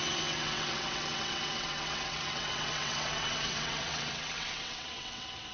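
Electric scale model SA 315B Lama helicopter flying overhead: a steady rotor and electric-motor whine with a high steady tone.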